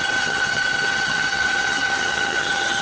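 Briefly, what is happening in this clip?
Cabin noise of a CH-47 Chinook helicopter in flight: a steady loud rush with a high-pitched whine held on one pitch.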